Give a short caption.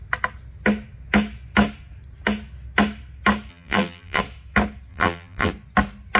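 Hammer driving nails into wood.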